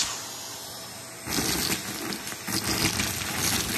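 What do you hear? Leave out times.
Vacuum cleaner running with its bare wand sucking up confetti and sequins from a shag rug: a steady rush of air with constant rattling and clicking as the pieces are pulled up the wand.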